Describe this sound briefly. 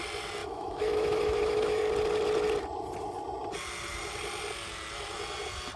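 Huina radio-controlled dump truck's electric drive motor and gearbox whining as it drives over sand.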